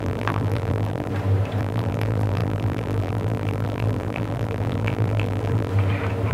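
Kitten chewing on a dead newborn rabbit: irregular small clicks, a few every second, over a steady low hum.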